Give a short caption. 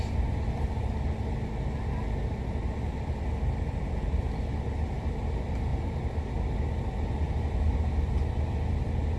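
Car engine idling steadily, a low rumble heard from inside the cabin with the driver's window open.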